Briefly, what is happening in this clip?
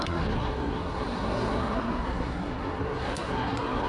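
Road traffic passing close by in a series of swells.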